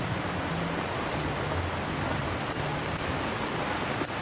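Steady rain falling, an even hiss throughout. A metal spatula knocks once against the iron wok near the end.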